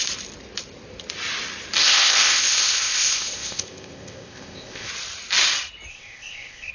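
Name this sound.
coffee beans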